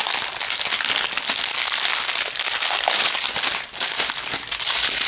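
Crinkly plastic packaging of diamond-painting drill bags being handled and unwrapped, a dense crackling rustle with a brief lull about three and a half seconds in.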